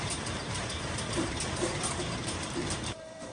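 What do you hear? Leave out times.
Stator coil inserting machine running, a loud steady mechanical rumble and rattle as it pushes the wound copper coils into a fan stator core.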